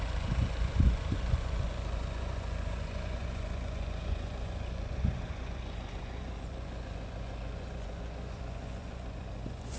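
DS 7 SUV engine idling steadily, a low, even hum. There are a few soft knocks between a half and one and a half seconds in and faint clicks near the end.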